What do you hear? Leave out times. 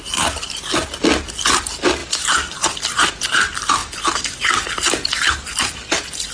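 Hard ice being bitten and chewed.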